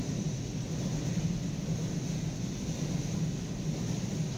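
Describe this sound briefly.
Long freight train of container-carrying flat wagons rolling past at close range: steel wheels on the rails making a loud, steady rumble that doesn't let up.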